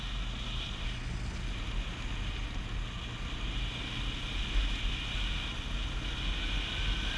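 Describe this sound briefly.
Kawasaki KFX400 ATV's four-stroke single-cylinder engine running steadily while riding a dirt trail, its pitch rising and falling gently with the throttle.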